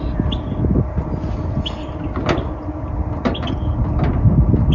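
Wind buffeting the microphone as a steady low rumble, with a few light clicks and knocks from food being handled on a metal tray on a truck tailgate.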